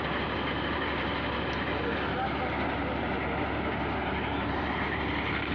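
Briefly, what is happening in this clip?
Heavy machinery running steadily, heard as a constant mechanical drone, likely the truck-mounted mobile crane's engine.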